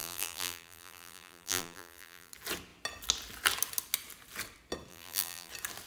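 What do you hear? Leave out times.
Glossy slime mixed with foam beads and sequins being squeezed and kneaded by hand, giving an irregular stream of crackling, clicking and popping.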